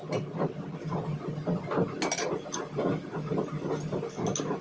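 Eating at a table: a spoon clinks a few times against a ceramic bowl and a small glass sauce dish, over faint chewing.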